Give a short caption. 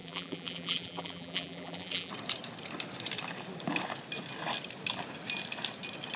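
Climbing gear clinking faintly: irregular small clicks and light metallic jingles.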